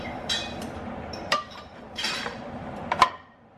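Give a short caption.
Metal spatula and tongs clinking, knocking and scraping against cast-iron sizzling plates on a gas stove, scattered strikes over a steady hiss.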